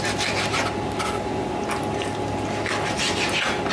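Small kitchen knife cutting and sawing the skin off a raw chicken thigh, in short scratchy strokes against a plastic cutting board, with a couple of sharper scrapes near the end.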